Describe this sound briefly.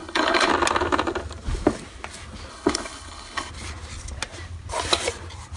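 Handling noise from an unpowered Hart cordless stick vacuum.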